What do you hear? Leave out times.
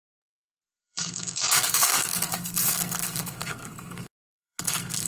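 Foil trading-card pack wrappers crinkling and tearing as packs are opened by hand, over a low steady hum.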